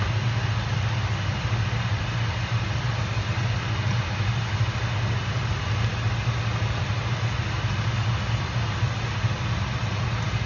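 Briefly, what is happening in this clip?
A steady low hum, with a faint scraping hiss of fettuccine being stirred in a stainless-steel skillet.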